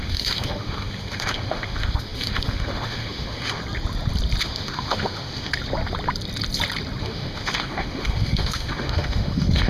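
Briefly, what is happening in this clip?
Kayak paddle strokes dipping and dripping in calm lake water.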